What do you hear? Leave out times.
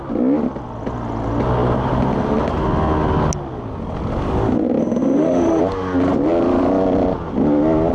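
Enduro motorcycle engine heard from on board while riding, its revs rising and falling constantly, with several short dips where the throttle is let off.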